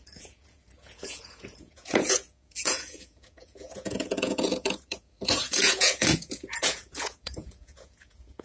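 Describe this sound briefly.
Cloth rustling and scattered small clicks and taps as the blouse fabric is handled and smoothed by hand, in short irregular spells with quiet gaps between.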